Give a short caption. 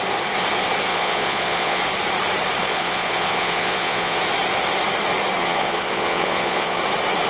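JetCat P-160SE model jet turbine running steadily in flight, a constant whine over heavy air rushing past, heard from on board the model.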